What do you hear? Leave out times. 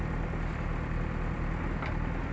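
Komatsu PC130 excavator's diesel engine running steadily as the machine tracks up onto a flatbed truck, with a few short sharp clicks over it.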